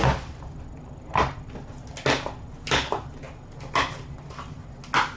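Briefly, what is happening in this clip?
Upper Deck The Cup hockey card tins being handled and opened: irregular clicks, taps and knocks of the metal tins and their packaging, with short scraping and rustling stretches as the contents are slid out.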